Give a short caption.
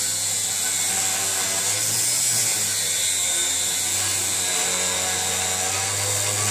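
Angle grinder cutting through a steel bar, a steady grinding hiss over the tool's motor hum, held without a break.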